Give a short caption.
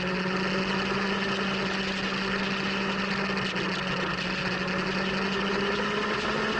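Motorcycle engine running steadily under way.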